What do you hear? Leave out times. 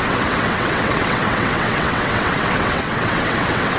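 Steady, even outdoor background hiss.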